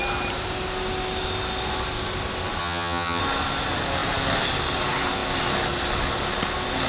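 Electric RC helicopter in flight: a faint, steady high-pitched whine from its motor and rotor, wavering slightly in pitch.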